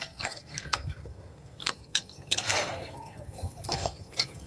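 Durian flower clusters being snapped off a branch while the blossoms are thinned: a run of small sharp snaps and clicks, with a brief rustle of leaves about halfway through.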